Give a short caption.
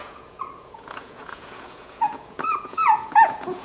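Labradoodle puppies at play.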